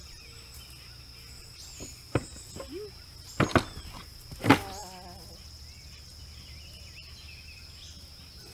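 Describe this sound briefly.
Paint filly's hooves knocking on the wooden boards of a pallet platform as she walks across it and steps off.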